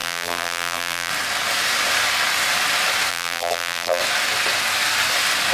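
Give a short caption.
Spinach and chicken masala sizzling on high heat in a nonstick pan as its last moisture cooks off, with a wooden spatula stirring and scraping the pan now and then.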